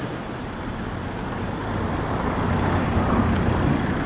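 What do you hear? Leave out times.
A motor vehicle's engine coming closer.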